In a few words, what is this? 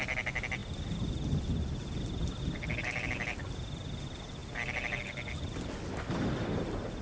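frog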